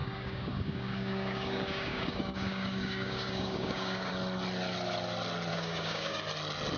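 Dornier Do 28 Skyservant's twin piston engines and propellers droning steadily as it flies a low pass, the tone dropping in pitch as the aircraft goes by near the end.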